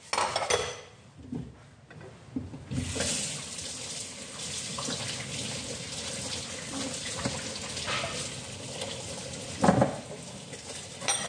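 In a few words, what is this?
water tap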